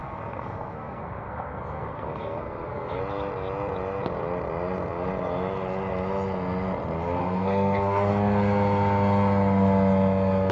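Radio-controlled aerobatic model aeroplane's motor and propeller, its pitch wavering up and down with throttle changes during manoeuvres, then holding a steady tone that grows louder from about seven and a half seconds in as the plane passes low.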